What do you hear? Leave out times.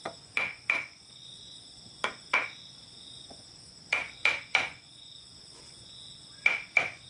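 A hammer strikes a steel chisel set into a round slice of wood.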